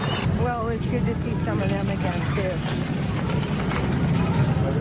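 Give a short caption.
Motorcycle engines running at low speed, with people's voices over them.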